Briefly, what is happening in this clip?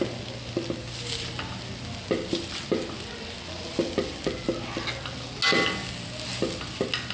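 Metal spoon scraping and knocking against a large pan as fried rice is stirred and tossed, working soy sauce through it, over a steady sizzle. The knocks come irregularly.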